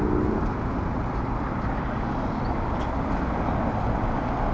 Traffic on Las Torres avenue during COVID-19 in phase 2 in León, Guanajuato. Mexico. In front of the Plaza Mayor shopping center.
This is a busy avenue. Although in this quarantine the difference in vehicular flow on this road is very noticeable.
(I stopped to record this while I was going to buy my mouth covers.)
I made this recording on April 14th, 2020, at 5:35 p.m.
I used a Tascam DR-05X with its built-in microphones and a Tascam WS-11 windshield.
Original Recording:
Type: Stereo
Esta es una avenida con mucho tráfico. Aunque en esta cuarentena sí se nota mucho la diferencia de flujo vehicular en esta vía.
(Me detuve a grabar esto mientras iba a comprar mis cubrebocas.)
Esta grabación la hice el 14 de abril 2020 a las 17:35 horas.